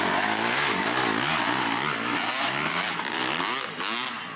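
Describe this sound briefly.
Several motocross dirt bikes revving up and down around the track, their engine pitch rising and falling with throttle and gear changes.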